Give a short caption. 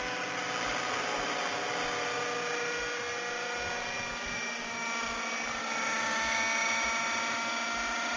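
T-Rex 600 Nitro Pro RC helicopter in flight: its OS 50 Hyper two-stroke nitro engine with a Hatori performance muffler runs at a steady high pitch, a whine with many overtones.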